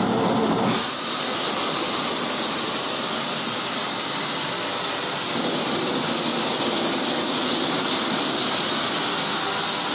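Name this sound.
steam locomotive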